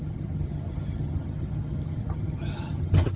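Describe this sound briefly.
Steady low hum of a semi truck's engine idling, heard inside the sleeper cab.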